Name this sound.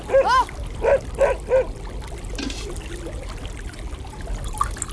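pouring tea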